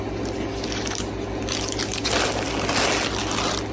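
Chewing candy with a few sharp mouth clicks, then a crinkly plastic bag of Reese's Peanut Butter Cups being handled and rustled from about two seconds in.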